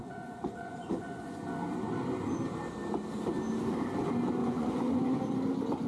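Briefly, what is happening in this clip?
Nankai electric train.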